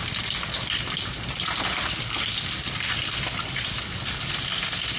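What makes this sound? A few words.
frying bacon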